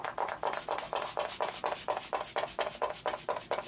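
MAC Prep + Prime Fix+ pump spray bottle misting the face: a quick run of short hissing spritzes, several a second, that stops near the end.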